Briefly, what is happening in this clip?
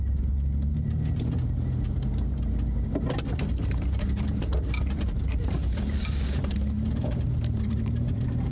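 Inside the cab of an off-road vehicle crawling along a rough trail: the engine runs steadily at low speed, its pitch wavering a little, with frequent rattles and knocks from the body and gear as it rocks over the ground.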